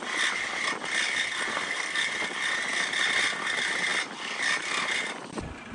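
A turning tool cutting into a wooden blank spinning on a wood lathe: a steady scraping hiss with a high whine that wavers as the tool bites. About five and a half seconds in it cuts off abruptly and gives way to a low rumble.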